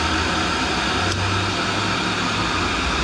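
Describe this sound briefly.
No. 2 cutter grinder running, its wheel spindle and Century-motored work head turning a hardened lathe center as it is ground true: a steady machine hum and hiss.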